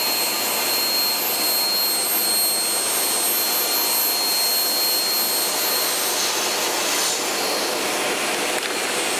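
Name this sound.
table saw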